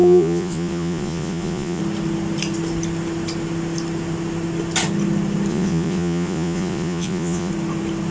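Steady low mechanical hum of a running machine, with a few faint clicks and a short voice-like sound right at the start.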